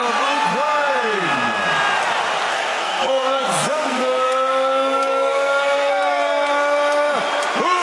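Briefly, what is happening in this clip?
A ring announcer's amplified voice echoing through the arena, drawing out the new heavyweight champion's name in long held notes.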